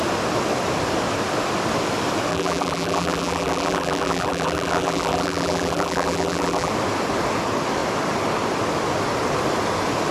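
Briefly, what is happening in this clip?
River water rushing steadily, an even unbroken wash of flowing current.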